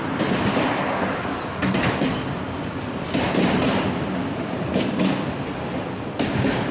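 Loaded autorack freight cars rolling past with a steady rumble of steel wheels on rail. Paired clacks come as each car's wheel trucks pass, about every second and a half.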